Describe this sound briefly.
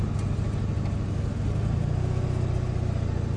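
A pickup truck driving at steady speed, heard from inside the cab: a steady low engine and road hum.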